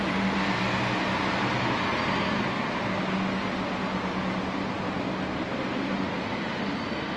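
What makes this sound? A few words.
traffic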